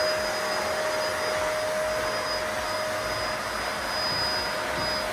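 Vacuum cleaner running steadily, a rushing air noise with a steady whine, stopping abruptly near the end.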